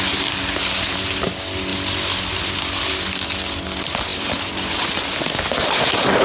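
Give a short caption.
Sugarcane leaves rustling and scraping against the microphone as it is pushed through dense cane.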